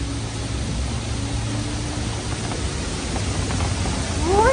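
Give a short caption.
Steady rush of a waterfall pouring into a canyon pool.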